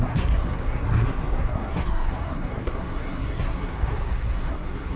chōzubachi, garden of tomoe, kyoto - water drops, slippers on wooden floor
zen gardens sonority, veranda, steps